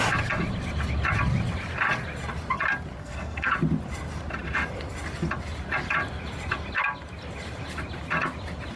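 Upstream oxygen sensor being unscrewed by hand from the exhaust, its threads and the gloved fingers on it making short, irregular squeaks and scrapes, about a dozen in all.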